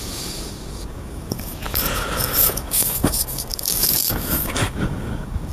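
Irregular rustling and scraping with scattered clicks, starting about one and a half seconds in and dying away near the end: handling noise from the person filming moving around.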